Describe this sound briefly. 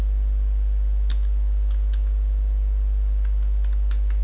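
Computer keyboard typing: irregular key clicks, with short pauses between bursts, over a steady low hum.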